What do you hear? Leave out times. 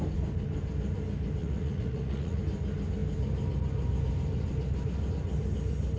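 Inside the passenger saloon of a Class 455 electric multiple unit running on the track: a steady rumble from the wheels and running gear, with a constant hum over it.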